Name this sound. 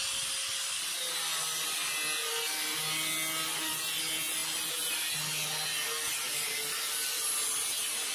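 angle grinder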